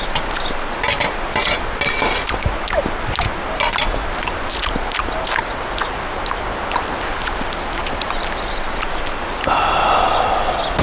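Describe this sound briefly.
Irregular sharp cracks and snaps over a steady hiss.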